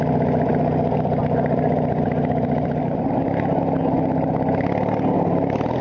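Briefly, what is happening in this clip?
Racing ride-on lawn mower's engine running hard, heard close up from on board.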